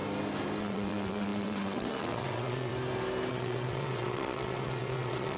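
Vac-Con dual-blower hydroexcavator running loud and steady: the truck engine drives its two positive-displacement vacuum blowers and the water system. About one and a half seconds in, the engine note changes as the throttle is raised toward 1200 RPM.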